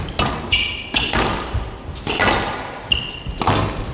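Squash rally: the ball smacked by rackets and off the court walls, a run of sharp hits irregularly spaced and ringing in the hall, with court shoes squeaking on the floor twice.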